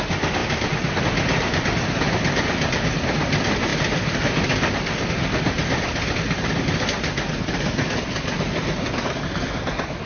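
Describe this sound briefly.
SuperVia Série 3000 electric multiple unit, two sets coupled, passing at speed.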